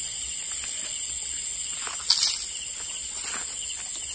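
Steady high-pitched chorus of night insects such as crickets, with one brief click or rustle a little over two seconds in.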